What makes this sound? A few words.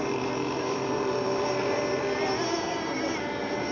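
RC boat engine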